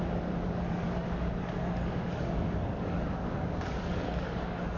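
Ice hockey rink din during play: a steady hum under a wash of noise, with a few knocks of sticks and puck on the ice about four seconds in.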